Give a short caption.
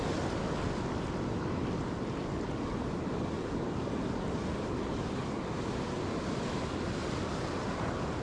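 Surf washing on a sandy beach, mixed with wind buffeting the microphone: a steady rush without a break.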